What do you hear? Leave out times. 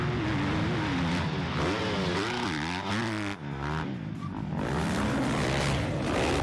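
Dirt bike engines revving hard, their pitch climbing and dropping again and again with throttle and gear changes.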